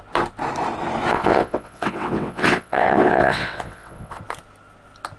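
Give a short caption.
A cardboard craft-kit box being handled and turned on a table.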